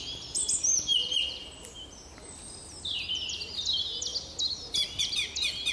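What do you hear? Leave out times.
Woodland songbirds singing: short bright phrases of quick repeated notes, coming in bursts one after another with brief pauses between them.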